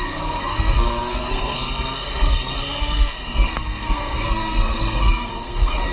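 Enduro dirt bike engine running on a trail ride, its revs rising and falling with the throttle. A single sharp tick sounds about three and a half seconds in.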